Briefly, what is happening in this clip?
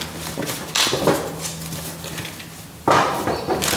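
A deck of oracle cards being shuffled by hand, the cards sliding and rustling against each other with several sharp snaps.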